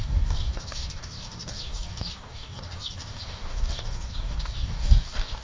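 Muffled hoofbeats of an Appendix Quarter Horse trotting on grass, dull low thuds with a heavier one about four and a half seconds in. Many short, high, falling chirps of birds sound in the background.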